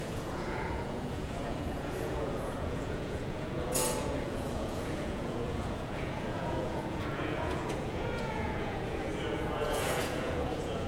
Soundscapes > Indoors
AMBPubl Midday mall area at the airport, cafe closeby, Christchurch, New Zealand
Recorded 12:02 20/12/25 Sitting in a hall with various stores, one of which is a cafe where from you can hear dishes clattering. Plenty of people walking in the corridor since its noon. Two announcements for people to come to the gates. Zoom H5 recorder, track length cut otherwise unedited.